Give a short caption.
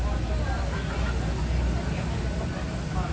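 Open-air eating-area ambience.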